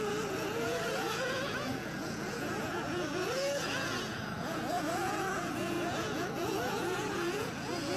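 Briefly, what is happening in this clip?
Several radio-controlled off-road cars racing, their motors whining up and down in pitch as they accelerate and brake, many overlapping at once.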